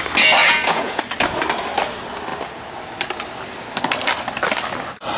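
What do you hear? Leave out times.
Skateboard wheels rolling on concrete, with sharp clacks of the board.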